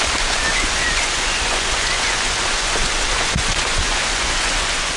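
Steady light rain falling on grass and tree leaves, with a few louder single drips, one near the start and one about three and a half seconds in.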